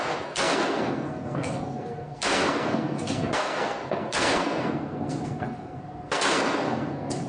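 Saiga AK-pattern rifle in 7.62x39 firing slow, aimed semi-automatic shots from a bench rest: four loud shots about two seconds apart, each trailing off in a ringing echo. Two shorter, sharper cracks fall between them.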